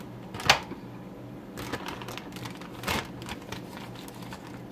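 A few light clicks and crinkles, three in all, the first the loudest: a plastic bag being handled and herb and garlic pieces dropped into a disposable aluminium foil pan. A faint low hum runs underneath.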